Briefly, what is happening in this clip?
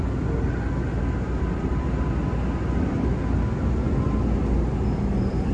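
Seoul Subway Line 3 electric train pulling into an underground station.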